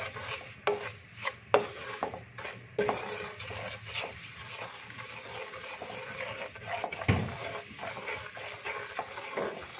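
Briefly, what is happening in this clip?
Wooden spoon stirring and scraping semolina roasting in ghee in a non-stick kadhai, with a faint sizzle of the hot ghee. Scattered clicks and knocks of the spoon against the pan.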